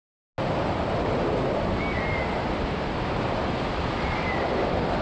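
Sea surf breaking on a rocky shore, with wind buffeting the microphone. It starts abruptly about half a second in and runs steadily, with two faint short high chirps over it.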